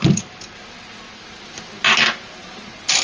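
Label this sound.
toothbrush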